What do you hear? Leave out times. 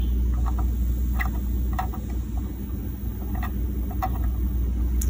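Soldering iron melting solder onto a twisted copper wire splice: faint, scattered small ticks and crackles.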